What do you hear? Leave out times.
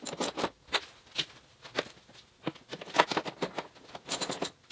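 Clicking, scraping and rattling from hands and a tool working on parts and wiring under a car's open trunk lid, coming in several bursts of quick clicks.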